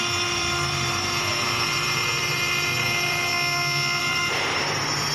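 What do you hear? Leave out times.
BJD 4040 CNC router spindle running with a steady high whine while its engraving bit cuts letters into a metal plate, with a cutting hiss.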